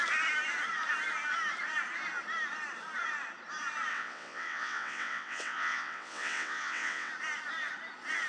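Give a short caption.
A flock of many birds calling at once, a dense chorus of overlapping warbling calls that runs on without a pause.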